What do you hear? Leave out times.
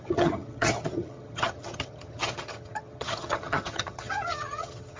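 Groceries being handled in an open fridge's door shelves.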